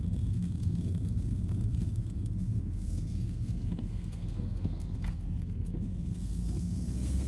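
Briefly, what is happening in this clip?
Car driving on a wet road, a steady low rumble of engine and road noise heard from inside the cabin.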